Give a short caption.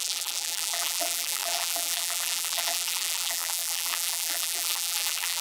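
Sliced onions and curry leaves sizzling in hot oil in a pan, stirred with a wooden spatula.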